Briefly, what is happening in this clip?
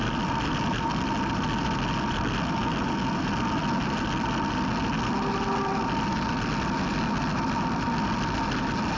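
Steady rush of wind buffeting a bike-mounted camera on a fast road-bike descent, mixed with tyre noise on asphalt, with a thin steady whistle underneath.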